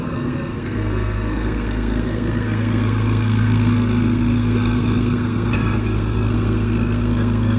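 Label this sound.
excavator engine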